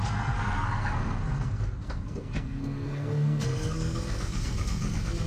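Skoda 130 RS race car heard from inside the cabin: its rear-mounted four-cylinder engine running hard while the tyres skid through a corner, a few sharp knocks around the middle, then the engine revving up with rising pitch in the second half.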